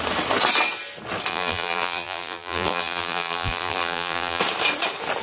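Freshly caught crabs tumbling out of a plastic bag into a steel plate, their shells and legs clattering and scraping on the metal in a dense, busy rattle that starts about half a second in.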